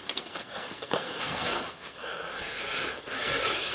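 Rustling and breathy handling noise that swells over the last couple of seconds, ending in a single sharp click.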